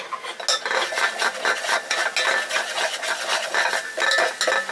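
Spatula scraping and stirring around a metal pot, turning fresh mint and coriander leaves into a thick masala: a quick, uneven run of scrapes and knocks against the pot, the sharpest about a second in.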